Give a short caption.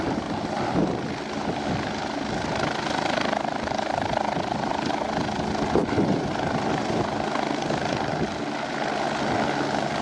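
AgustaWestland AW109 Grand twin-turbine helicopter lifting off and climbing away, its turbines and rotor running at full power in a steady roar.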